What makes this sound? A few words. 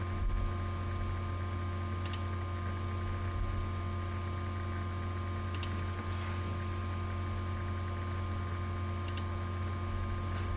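electrical hum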